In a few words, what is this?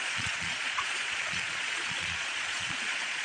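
stream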